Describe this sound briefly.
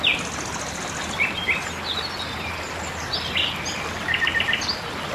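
Several songbirds calling and singing: short chirps and quick repeated-note trills, scattered and overlapping.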